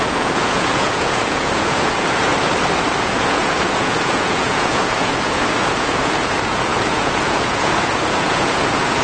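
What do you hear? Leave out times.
Rain pouring down steadily, a dense even hiss that does not let up.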